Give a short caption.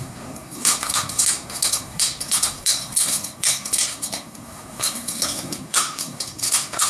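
Vessel ratchet rivet gun setting a 4.8 mm blind rivet: a run of sharp ratchet clicks as the handle is squeezed again and again to pull the mandrel, with brief pauses between squeezes.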